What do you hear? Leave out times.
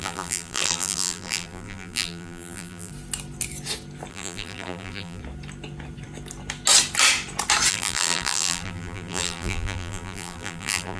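Close-up eating sounds: chewing and mouth noises with light clicks of a metal fork and spoon on a plate.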